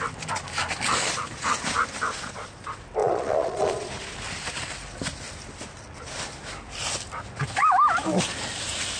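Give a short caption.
A dog whining in short, wavering cries.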